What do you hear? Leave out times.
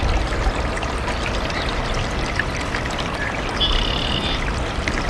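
Water pouring and trickling steadily out of a sandbag ring built around a large flood sand boil, the outflow kept running over lowered sandbags to relieve the underground water pressure.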